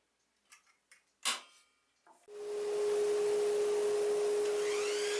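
A few light clicks and one sharp click, then a Bosch miter saw is switched on about two seconds in and runs at speed with a loud, steady whine.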